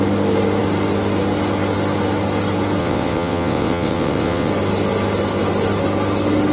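Hoover SIX AAA160 Whisper 1600 washing machine running with a steady motor hum as it turns the drum at the start of its first intermediate spin, with the load not yet settled enough to spin up.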